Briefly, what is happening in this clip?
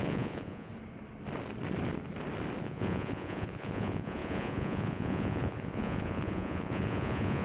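Snowmobile engine running at low speed with a steady hum.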